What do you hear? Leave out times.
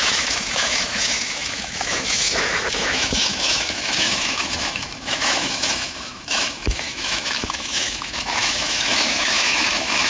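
Dry fallen leaves crackling and rustling in many small, dense crunches as macaques rummage through them.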